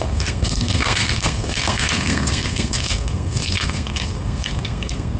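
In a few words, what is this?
plastic bag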